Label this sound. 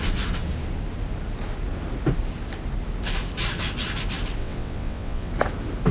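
brush pen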